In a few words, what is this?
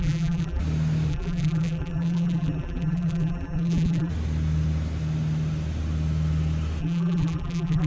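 airplane engine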